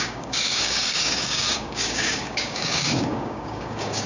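Utility knife cutting through the overhang of non-woven wallpaper along a wallpaper spatula, in a few long scraping strokes that fade after about three seconds.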